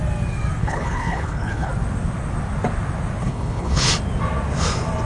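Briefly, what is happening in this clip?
A rooster crowing faintly over a steady low rumble.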